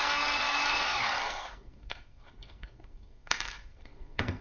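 Small electric screwdriver running steadily as it backs screws out of a plastic RC-car transmission case, its motor winding down and stopping about one and a half seconds in. A few light clicks and knocks of the parts being handled follow.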